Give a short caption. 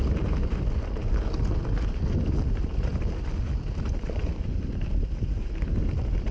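Wind buffeting the microphone of a camera on a mountain bike descending fast, over a steady low rumble of knobby tyres on rough dirt. Frequent short rattles and clicks come from the bike as it bounces over the trail.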